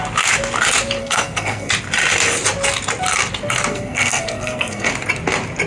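Crispy deep-fried pork belly (bagnet) crackling being bitten and chewed close to the microphone: many sharp, irregular crunches and crackles.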